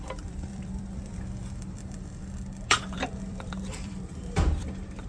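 A few sharp knocks and clinks of a wooden tool handle and steel fittings being handled against a steel jig and bench, two of them louder about three and nearly four and a half seconds in, over a steady low hum.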